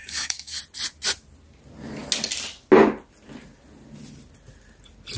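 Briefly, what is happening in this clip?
Scattered clicks, scrapes and rustles of hands and a grease tin working at the hit-and-miss governor mechanism of a 3.4 cc four-stroke petrol model engine.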